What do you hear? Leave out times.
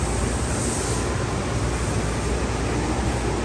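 Automatic car-wash tunnel running: water jets spraying and rotating cloth wrap and rocker brushes slapping over a car. A few sharp knocks and a slow rising whine come early.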